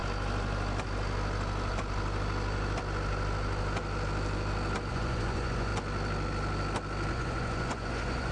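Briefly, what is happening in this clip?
International Harvester 744's diesel engine running steadily as the tractor pulls a loaded manure spreader across the field.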